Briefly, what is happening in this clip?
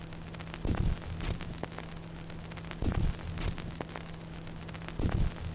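Record player's stylus riding a vinyl record: steady surface hiss and a low hum.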